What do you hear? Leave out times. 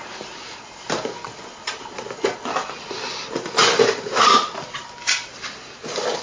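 Cardboard reel box being opened and handled.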